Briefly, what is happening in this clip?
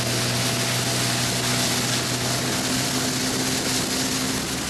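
Motor of a small river cruise boat running steadily under way, a constant engine hum under a loud rush of wind and water.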